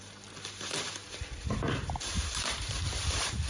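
Bubble-wrap packaging being cut and pulled open by hand: plastic crinkling with a few sharp clicks, and low bumps of handling on the table from about one and a half seconds in.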